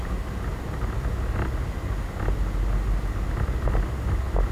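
Yamaha DragStar Classic V-twin motorcycle riding slowly: a steady low engine rumble mixed with wind on the microphone, with a few brief knocks along the way.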